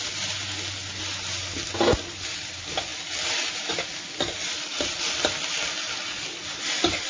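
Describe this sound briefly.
Vegetables stir-frying in a stainless steel wok: a steady sizzle with frequent scrapes and taps of a metal spatula against the pan.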